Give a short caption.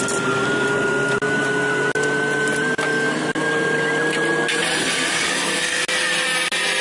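A steady engine-like hum whose pitch rises slowly.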